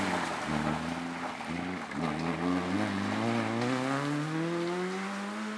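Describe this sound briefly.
Hatchback rally car sliding through a gravel corner: loud gravel spray and tyre noise, the engine note dipping and changing pitch through the turn.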